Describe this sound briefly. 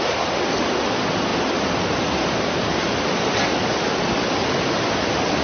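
Swollen, muddy floodwater of a river in spate rushing past: a steady, unbroken noise of fast-moving water.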